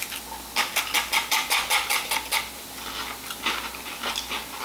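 Thin, crisp Leibniz butter biscuits being bitten and chewed. About a second in comes a quick run of about ten sharp crunches, roughly five a second, and after that quieter chewing.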